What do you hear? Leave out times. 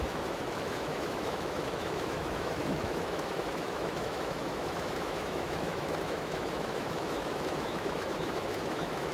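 Shallow stream water rushing and splashing as it pours white and foaming down a sloping rock slab, a steady, even rush with no breaks.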